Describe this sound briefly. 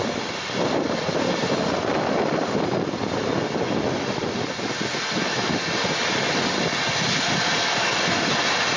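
InterCity train passing on a far track.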